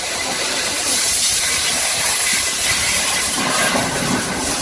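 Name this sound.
hose spray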